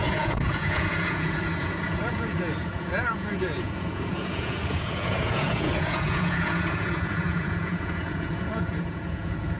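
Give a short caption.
A column of 2S1 Gvozdika tracked self-propelled howitzers driving past one after another.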